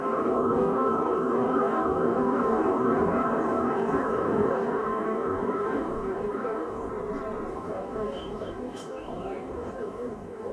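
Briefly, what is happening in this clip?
A steady, buzzing drone from the band's amplified instruments, with many overtones stacked on one another.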